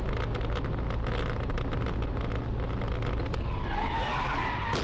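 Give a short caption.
Dashcam sound from inside moving cars: a steady low rumble of road and engine noise.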